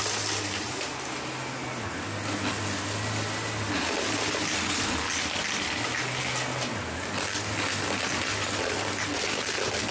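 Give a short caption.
Upright vacuum cleaner running over a thick shag rug: a steady motor hum that shifts pitch a little now and then, under constant sharp crackling and clicking as crunchy debris hidden in the pile is sucked up.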